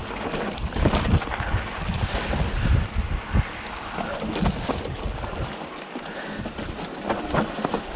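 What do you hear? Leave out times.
Mountain bike ridden down a dirt trail: wind buffeting the microphone over the rumble of knobby tyres on the ground, with knocks and rattles from the bike over bumps.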